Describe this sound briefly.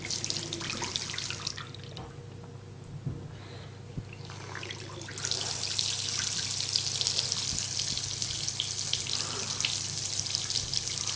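Bathroom basin tap running into a ceramic sink.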